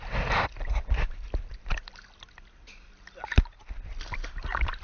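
Sea water sloshing and splashing against an action camera held at the water surface, with a low rumble of water on the housing, a sharp knock about three seconds in, and heavier splashing near the end.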